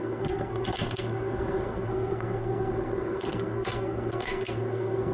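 Hand cutters snipping off zip-tie tails: a handful of short, sharp clicks, two close together about half a second in and a quicker group of four between three and four and a half seconds in.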